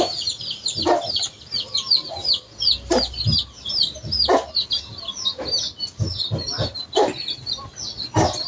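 Birds chirping in a fast, continuous series of short high notes, about five a second. Under them, banana leaves crinkle and rustle in scattered soft crackles as they are folded by hand.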